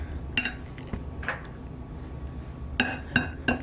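An egg tapped against the rim of a glass pie dish to crack it: sharp clicks that set the glass ringing briefly, about three in the first second and a half, then three in quick succession near the end.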